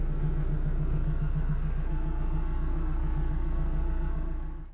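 TYM T474 HST tractor's diesel engine idling steadily, heard from inside the closed cab. The sound drops out for a moment near the end, then returns.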